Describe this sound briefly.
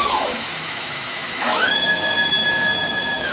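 CNC stone router working a countertop edge under a steady hiss of coolant water spray.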